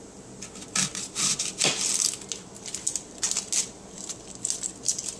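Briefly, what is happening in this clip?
Kitchen knife slicing a green bell pepper into rings, with crisp cuts and the blade knocking on the cutting board at an irregular pace; a few knocks stand out louder than the rest.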